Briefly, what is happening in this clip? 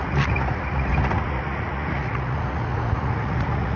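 Steady road traffic noise of cars driving on a city highway, mixed with wind rushing over the microphone.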